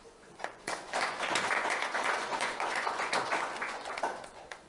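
Audience applauding with clapping that starts about a second in and dies away near the end.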